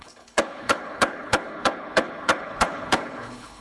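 Hammer knocking a tight-fitting wooden shelving unit into a window opening: about nine sharp, even taps, roughly three a second, starting about half a second in.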